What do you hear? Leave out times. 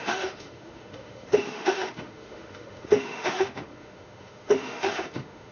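Thermal transfer overprinter running repeated print cycles.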